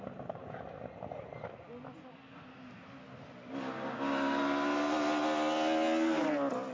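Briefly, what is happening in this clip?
Three rally cars, a Škoda Fabia, a BMW E36 3 Series and a Peugeot 106, pass one after another at full throttle.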